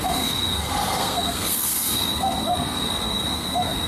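Short hooting animal calls, several in quick pairs, repeated a few times over a steady high-pitched insect-like tone and a low rumbling background.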